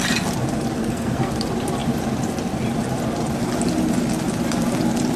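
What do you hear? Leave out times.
Battered tofu, leaves and chillies sizzling in oil on a flat steel griddle, with scattered crackles and spits. A steady low hum runs underneath.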